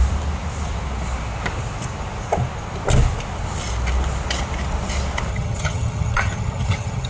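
A car door on a BMW being shut: one solid thump about two and a half seconds in, with a lighter click a few seconds later, over a low steady rumble.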